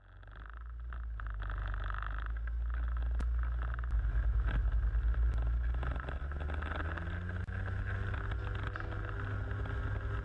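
Microlight trike's engine and propeller running hard through the takeoff roll and lift-off. The sound fades in over the first couple of seconds and throbs briefly about four seconds in, then holds steady.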